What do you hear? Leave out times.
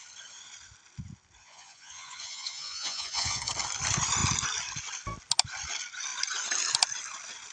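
Small electric motor and gearbox of an RC drift car whining, its pitch drifting up and down as the car speeds up and slows.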